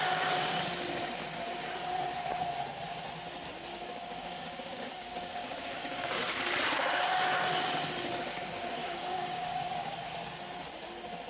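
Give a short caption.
Hornby OO gauge Pacer railbus model running on its electric motor: a steady motor whine with wheels rattling over the track joints.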